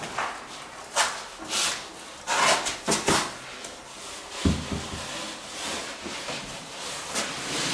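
Clothing rustling, shoes scuffing and hands knocking on a wooden window sill as a person climbs in through an open sash window, with a heavier thump about four and a half seconds in.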